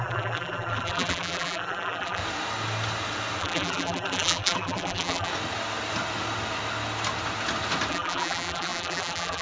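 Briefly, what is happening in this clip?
Moba M 16 poultry bird bagger running: a steady machine hum and whirr.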